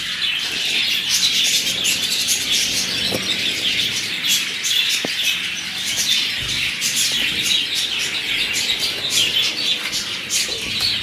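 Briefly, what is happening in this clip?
A flock of caged Java finches (Java sparrows) chirping continuously, a dense chorus of many short, high calls overlapping, with wing flutters as birds move about.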